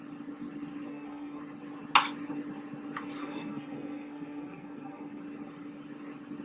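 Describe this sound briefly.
Knife tapping and scraping on a wooden cutting board while roasted chiles are seeded and stemmed.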